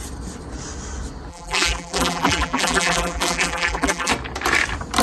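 Shelled peanuts shaken out of a plastic jar, rattling in the jar and pattering onto wooden deck boards: one sharp click a little over a second in, then a quick run of many small clicks.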